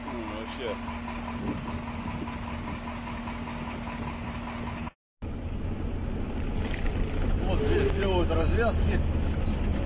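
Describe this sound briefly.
Steady low engine and road rumble of a car being driven, heard from inside the cabin, with two abrupt cuts where the recording is edited.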